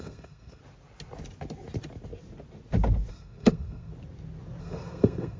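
Handling noises from a chicken-shaped handbag inside a car: scattered light knocks and rustles, a low thump about three seconds in, then a sharp click. A faint steady hum follows, with two more clicks near the end.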